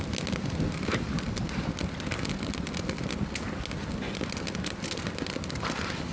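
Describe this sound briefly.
Small twig fire crackling, with frequent irregular sharp snaps and pops as the thin dry twigs burn.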